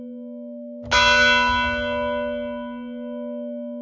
Le Bourg, Longny les Villages, France - Maletable - Église Notre Dame de la Salette
Maletable (Orne)
Église Notre Dame de la Salette
Tintements